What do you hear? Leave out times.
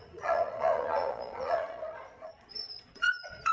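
Crated dogs barking in repeated bouts.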